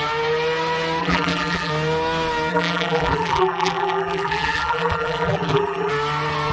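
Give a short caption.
Rotary-engined drift car doing a burnout, its engine held at high revs on the limiter with repeated brief dips and climbs in pitch as the throttle is worked. The spinning rear tyres screech underneath.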